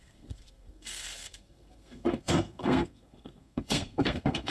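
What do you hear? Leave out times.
Steel parts of a vintage air compressor handled on a workbench.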